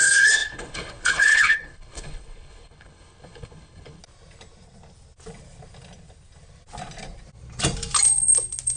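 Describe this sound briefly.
Hand tools and metal parts clinking and scraping at a Ford Model A's front wheel hub as the wheel is taken off.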